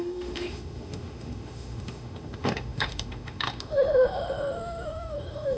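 Plastic toy pieces click lightly a few times on a glass tabletop. For the last two seconds a child's voice hums a wavering tone that drops away at the end.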